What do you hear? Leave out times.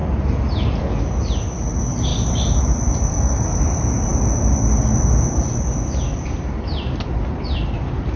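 Garden ambience.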